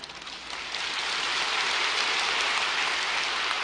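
Large congregation applauding. The clapping swells over the first second and then holds steady.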